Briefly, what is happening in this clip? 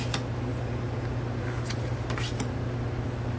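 Scattered light clicks and rustles of thin cards and plastic packaging being handled.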